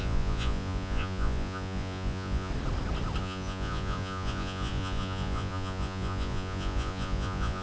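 A red squirrel cracking and chewing black oil sunflower seeds close by: a run of small, irregular clicks that come thicker and faster from about three seconds in, over a steady low background hum.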